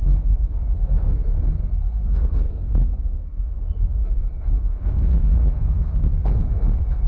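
Railway car rolling along the track: a loud, steady low rumble with a few sharp clanks from the wheels and running gear, heavily buffeted by wind on the open microphone.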